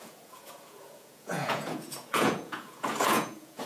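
Metal weed eater parts being handled on a workbench: a scrape, then two loud knocks about a second apart as pieces are set down.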